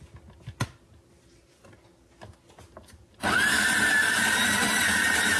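A few faint clicks and knocks as the plastic bean hopper is handled. About three and a half seconds in, the Bodum Bistro electric burr grinder's motor starts, with a whine that rises briefly as it spins up, then runs steadily grinding coffee beans.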